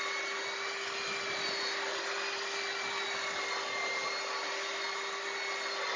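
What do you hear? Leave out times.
Makita electric drum sander running continuously against cedar logs, its whine wavering slightly as the load changes, over the steady hum of a shop vacuum pulling the dust off through a hose.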